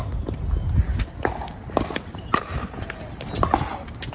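Pickleball paddles striking the plastic ball in a rally: a string of sharp, irregularly spaced pops.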